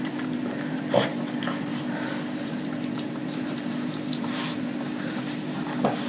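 Towel rubbing a small wet Yorkshire terrier dry, with a low steady hum underneath and two brief soft sounds, one about a second in and one near the end.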